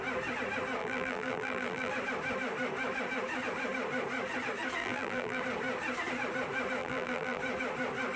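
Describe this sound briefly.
Truck engine idling after a cold start in about 8-degree cold.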